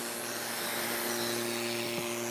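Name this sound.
air compressor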